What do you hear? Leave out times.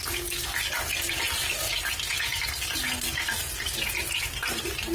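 Beer-battered smelt deep-frying in hot oil in a skillet.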